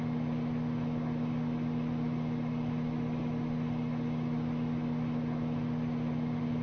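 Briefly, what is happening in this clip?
Microwave oven running: a steady, unchanging hum.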